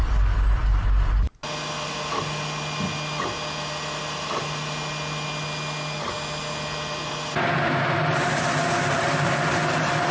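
Low vehicle rumble for about two seconds, then a sudden cut to the steady whirring hum of a 3D printer's motors as it extrudes paste, with faint ticks. Near the end a cut to a steady hiss from a frying pan on a lit gas burner.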